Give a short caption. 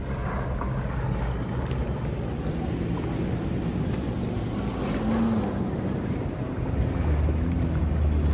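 Off-road jeeps driving through a shallow, rocky river: their engines run with a shifting, rising note while water splashes around the wheels over the steady rush of the current.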